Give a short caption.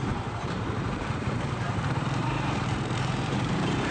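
Steady engine and road noise of a moving vehicle.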